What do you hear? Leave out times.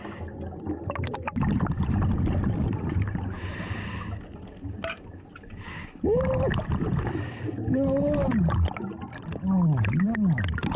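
Scuba diver breathing through a regulator underwater.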